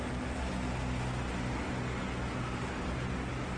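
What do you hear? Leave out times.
Steady rushing noise of rain and wind on a phone's microphone, with a low rumble underneath.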